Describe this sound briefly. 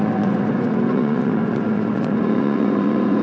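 Suzuki V-Strom 800DE's parallel-twin engine and exhaust running under way on the road.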